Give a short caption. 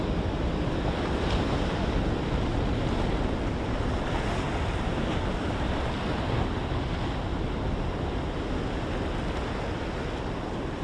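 Sea surf washing and breaking, with wind on the microphone.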